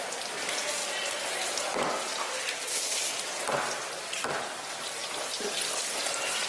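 Heavy cleaver chopping through a starry triggerfish on a wooden chopping block: several separate chops one to two seconds apart, over a steady hiss of wet background noise.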